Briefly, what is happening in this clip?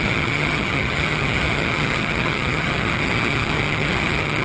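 Motorboat under way on a lake: a steady drone of the engine mixed with the rush of water along the hull and some wind noise.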